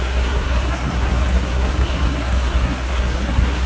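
Steady low rumble with an even hiss above it, unchanging throughout, with no distinct knocks or clicks.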